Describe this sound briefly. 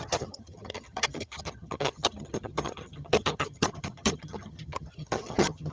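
Irregular metallic clicks and knocks of a screwdriver and small parts against the sheet-metal frame of a two-burner gas stove being assembled, over a low steady hum.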